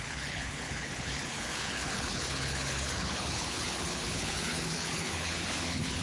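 Road traffic on wet tarmac: cars passing with a steady hiss of tyres on the wet road and a low engine hum that swells a couple of seconds in and again near the end.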